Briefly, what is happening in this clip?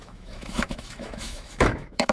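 A mobile phone being handled close to its microphone: irregular rustles, clicks and knocks.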